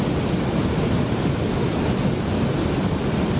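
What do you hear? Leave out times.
Waterfall and whitewater rapids rushing close by: a loud, steady noise that does not change.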